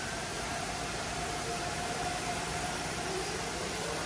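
Tunnel car wash equipment running: spinning cloth brushes, water spray and machinery make a steady wash of noise, with a faint steady motor whine.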